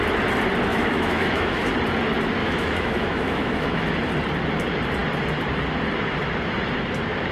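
The 33 Raptor engines of SpaceX's Super Heavy Booster 9 firing on ascent: a steady roar that slowly fades as the rocket climbs away.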